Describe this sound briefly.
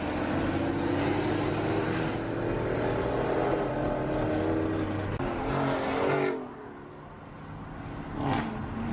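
Loud car engines running and revving.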